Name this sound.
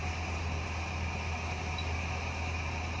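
boat engine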